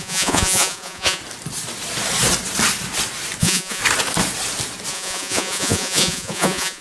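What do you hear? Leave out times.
Cardboard boxes scraping, rustling and bumping as a boxed robot vacuum is worked out of its cardboard shipping carton: an irregular run of short knocks and scuffs.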